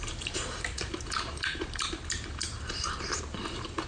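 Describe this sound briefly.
Close mouth sounds of biting and chewing a whole octopus with its ink-filled head. A dense run of sharp clicks and smacks goes on throughout, thinning for a moment now and then.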